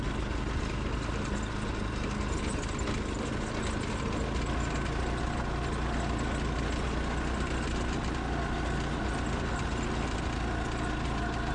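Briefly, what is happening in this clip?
Off-road go-kart's small engine running steadily as it drives along a dirt trail.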